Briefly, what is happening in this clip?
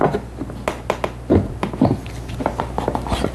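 Hand tools working on the wooden frame of an old upholstered armchair.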